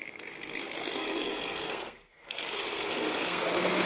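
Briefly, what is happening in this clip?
Hornby OO gauge model train running on the track, its small electric motor whirring with the wheels on the rails.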